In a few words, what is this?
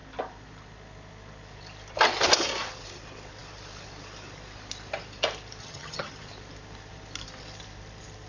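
excavator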